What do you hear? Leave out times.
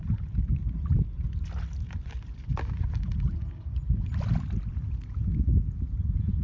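Shallow muddy water sloshing and splashing as hands grope through it and feet wade, with a few sharper splashes, over a steady low rumble.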